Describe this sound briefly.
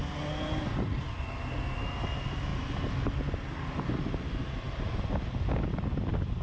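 Motorcycle engine running while the bike rides through city traffic, heard from on board with road noise.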